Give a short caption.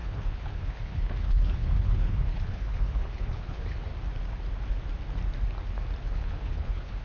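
Steady rain with scattered individual drops ticking over a low rumble.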